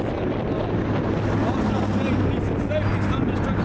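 Wind buffeting the microphone, with a low steady hum through the middle.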